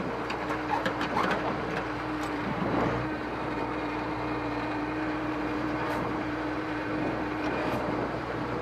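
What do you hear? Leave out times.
Farm diesel engine running steadily, with a sharp knock and a few clicks early.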